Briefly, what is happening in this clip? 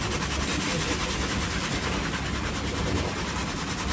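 Fingers scrubbing a heavily lathered scalp in a barber's shampoo, a steady, continuous rubbing of hair and foam.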